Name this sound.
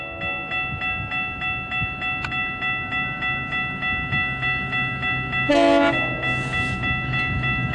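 train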